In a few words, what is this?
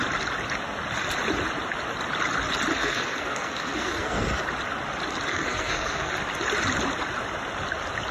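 river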